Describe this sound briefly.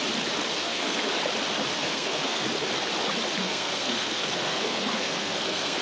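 Shallow, fast-flowing river water rushing steadily: an even, unbroken hiss.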